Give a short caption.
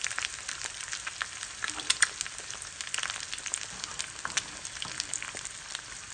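Two eggs sizzling and crackling as they fry in a nonstick skillet.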